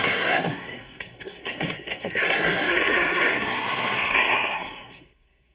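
Banging and crashing at a wooden door: several sharp knocks, then a longer, loud, clattering din that stops abruptly about five seconds in.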